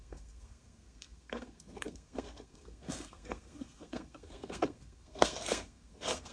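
A screw lid being twisted onto a jar and the jar handled: a run of short scratchy, crunching scrapes, with one sharper knock about five seconds in.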